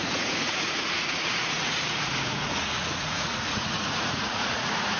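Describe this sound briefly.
Rushing floodwater of the swollen, muddy Gradašnica river at its confluence with the Nišava, high after heavy rain.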